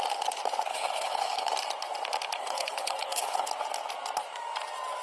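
Scattered light clicks and taps of a gloved hand handling the coupling on a PVC drain pipe, with one sharper knock near the end, over a steady hum.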